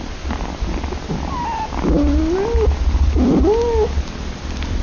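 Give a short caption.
Cat purring, a low pulsing rumble.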